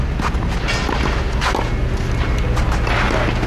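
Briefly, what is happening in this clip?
Tennis rally: sharp pops of rackets striking the ball and the ball bouncing, a few in irregular succession.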